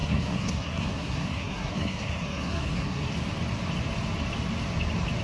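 Steady noise of rain and wind in a thunderstorm, heaviest in the low range, with scattered light ticks of falling drops and no thunderclap.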